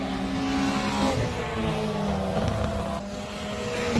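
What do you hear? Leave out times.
Rally car engines revving hard as cars pass along the stage, the pitch stepping up and down through gear changes.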